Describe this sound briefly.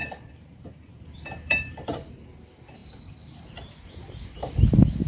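Light metal clicks and taps of a brake caliper and pads being handled and fitted onto a rusty front disc hub.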